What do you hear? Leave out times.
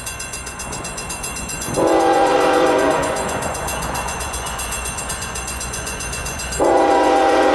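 Iowa Interstate GE ES44AC diesel locomotive sounding four blasts of its air horn as it approaches, with a bell ringing underneath.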